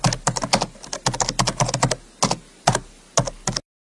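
Computer keyboard typing: a fast, irregular run of key clicks that stops abruptly shortly before the end.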